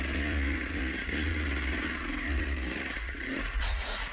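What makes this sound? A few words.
motorcycle engine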